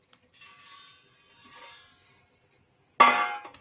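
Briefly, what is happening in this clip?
Tap water running into a steel pot of rice while a hand rubs and swishes the grains, with a rhythmic swishing in the flow.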